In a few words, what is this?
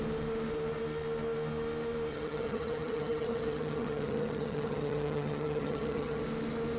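RC aircraft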